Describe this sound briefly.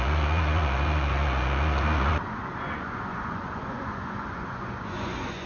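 Steady, loud low hum of an idling vehicle engine.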